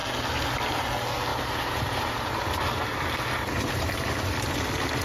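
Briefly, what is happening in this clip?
Chicken and cabbage stir-fry sizzling steadily in a frying pan, with small clicks as a silicone spatula stirs it.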